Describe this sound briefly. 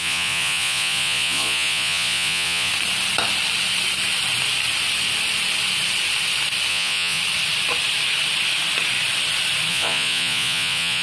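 Chicken pieces frying in oil in a wok, a steady sizzle while the meat browns with garlic and onion. A few light knocks from the stirring utensil against the pan come through now and then.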